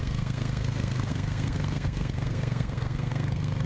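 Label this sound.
model aircraft engine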